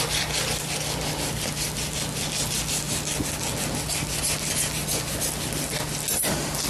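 Fillet knife drawn along between fish flesh and skin on a cutting board, separating the skin from the fillet: faint, closely repeated short scraping strokes, with a brief louder scrape near the end.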